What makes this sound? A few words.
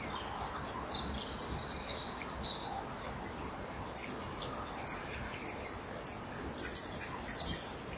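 bird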